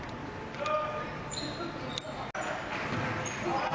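A basketball bouncing on a gym's hardwood floor, with short high sneaker squeaks and crowd voices echoing in the hall.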